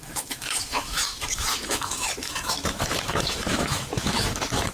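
A person chewing chewy chili-coated gluten snack strips (latiao) close to the microphone, with a dense run of quick, wet mouth clicks.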